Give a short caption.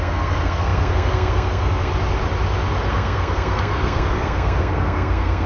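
An engine idling: a steady low rumble with an even hiss above it.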